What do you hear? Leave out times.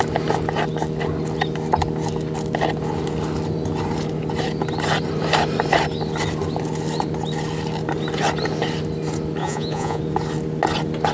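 Eating utensils clinking, tapping and scraping against dishes and cookware in a long irregular string of light clicks.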